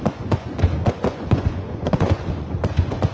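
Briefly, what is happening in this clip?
Aerial fireworks display.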